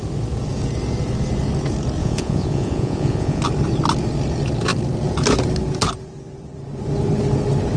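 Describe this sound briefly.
Car running along a wet road, heard from inside the cabin: a steady engine hum and tyre noise, with a faint tone that slowly rises in pitch.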